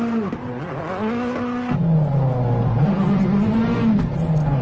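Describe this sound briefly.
Rally car engine revving hard up and down again and again as it is driven, with tire squeal.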